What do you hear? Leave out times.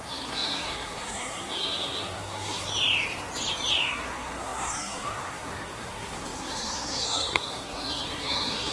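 Songbirds chirping and calling, many short high notes, over a steady background hiss of outdoor ambience.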